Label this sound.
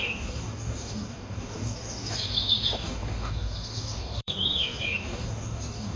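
bird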